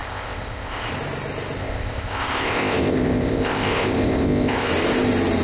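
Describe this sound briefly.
AMW 3118HL tipper lorry's diesel engine idling.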